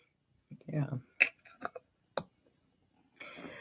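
A few sharp clinks of small hard objects handled on a tabletop, three of them spaced about half a second apart, then a short rustle near the end.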